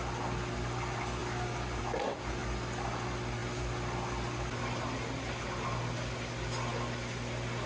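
Steady low machine hum over a background of noise, broken by one sharp knock about two seconds in.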